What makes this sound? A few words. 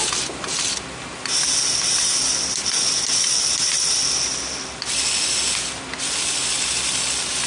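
electric motor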